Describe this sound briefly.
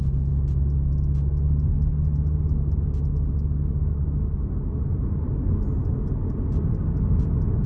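Steady low rumble of a car on the move, heard from inside the cabin through a phone's microphone.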